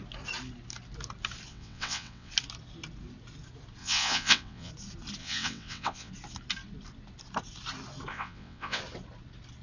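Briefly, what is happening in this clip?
Handling noise from a plastic Blu-ray case and its paper inserts.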